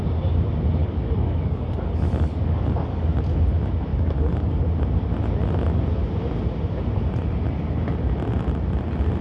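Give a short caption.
Steady running noise inside a Nozomi Shinkansen carriage at speed: a deep, even rumble from the wheels and the air around the train, with a few faint ticks.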